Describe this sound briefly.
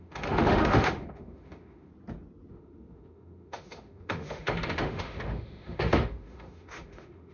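Knocks, rattles and rustling of household things being handled.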